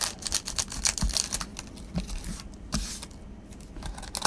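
2023 Topps Japan Edition baseball card packs crinkling and rustling as they are handled, their plastic wrappers giving a quick run of crackles for about three seconds, then sparser ticks.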